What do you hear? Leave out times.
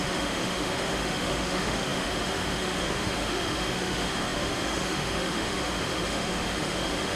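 Road vehicles idling: a steady hum under a constant broad hiss, with no change or distinct event.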